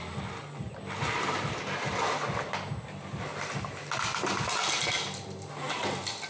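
Steel bucket of a scale RC Liebherr 574 wheel loader digging into a pile of small hard loose pieces. The pieces clink and rattle in two spells, the louder one about four seconds in.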